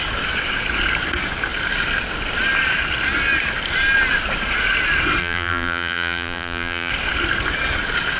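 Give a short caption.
Kayak being paddled on calm water, with soft paddle strokes and water moving along the hull.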